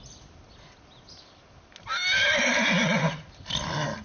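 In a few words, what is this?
horse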